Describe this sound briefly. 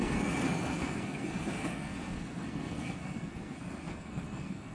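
Freight train of PKP Cargo open-top wagons rumbling past close by, steel wheels running on the rails.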